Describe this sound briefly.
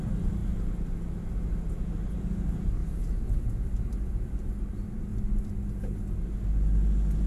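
A motor vehicle driving steadily along an open road.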